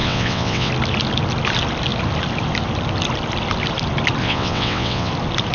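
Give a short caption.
Lake water lapping and trickling at a rocky shore, with small splashes and scattered clicks as a stringer of panfish is dipped into the water and lifted out dripping.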